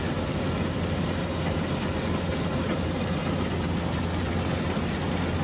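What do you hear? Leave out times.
Kubota DC-105X combine harvester's diesel engine running steadily with a deep, even hum.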